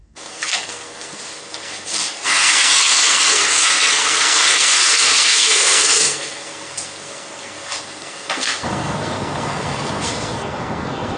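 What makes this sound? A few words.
water tap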